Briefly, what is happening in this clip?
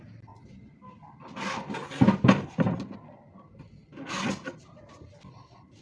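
Pneumatic nail gun firing nails into wooden cabinet panels.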